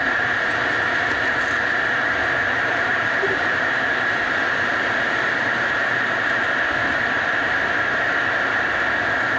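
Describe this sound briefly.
Boeing 757 jet engines heard from inside the cabin: a steady high-pitched whine over a hiss, with little low rumble.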